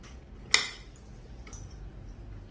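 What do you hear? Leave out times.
Spoon and fork clinking and scraping against a plate while eating.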